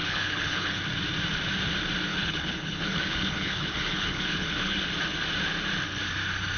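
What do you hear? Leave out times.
1988 Ducati Paso 750's V-twin engine running at a steady cruise, mixed with wind rushing over a helmet-mounted camera at speed.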